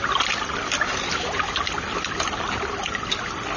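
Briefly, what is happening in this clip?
Shallow creek water trickling steadily.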